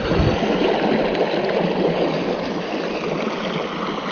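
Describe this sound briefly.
A small creek's water running steadily.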